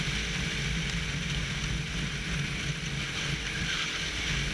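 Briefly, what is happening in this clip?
Onboard sound of a racing kart driven hard on a wet track: its engine runs steadily under a heavy low rumble.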